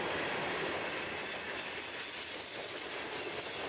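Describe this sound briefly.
Freight cars of a Norfolk Southern mixed freight train rolling past, with steel wheels running on the rails.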